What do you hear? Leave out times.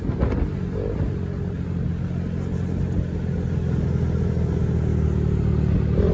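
Honda PCX 150 scooter's single-cylinder engine running steadily at road speed under way.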